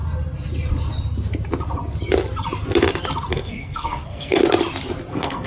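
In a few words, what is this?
chicken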